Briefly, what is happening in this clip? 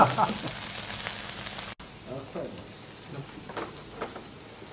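Raw meat sizzling on a hot barbecue grill plate.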